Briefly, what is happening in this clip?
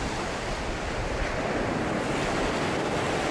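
Small Mediterranean waves breaking and washing up a pebble beach.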